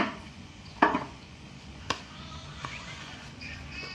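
Cardboard phone box being opened: three sharp knocks about a second apart as the lid comes off and the box parts are handled and set down on a tile floor, the third fainter.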